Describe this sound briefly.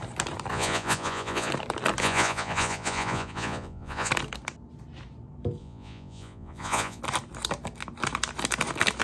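Plastic snack bag of pork rinds crinkling and rustling in repeated bursts as it is handled and the rinds are shaken out onto a ceramic plate, with light clicks and taps between the bursts.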